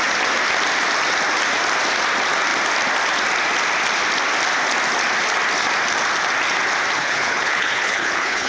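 A room of people applauding, steady dense clapping.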